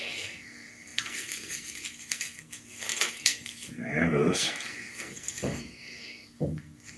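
Dry split cedar kindling sticks clicking and clattering against one another as they are pulled from a mesh bag by the handful and set into a cast-iron stove's firebox, a quick run of light, sharp clicks.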